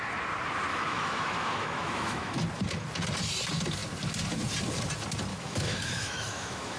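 A van's driver door opening and a man climbing into the seat, with clicks, rustles and knocks, after a couple of seconds of steady hiss. The door then shuts with a thud about five and a half seconds in.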